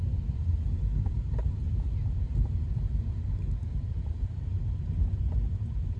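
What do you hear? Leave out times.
Road noise heard inside a moving taxi.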